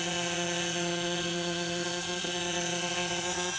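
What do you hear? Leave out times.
Electric rotary tool spinning a small abrasive drum against the edge of a leather wallet, sanding down the frayed edge before re-edge coating, with a steady whine.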